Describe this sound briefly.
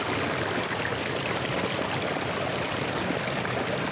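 Rushing water of a river cascade, a steady even roar of white water.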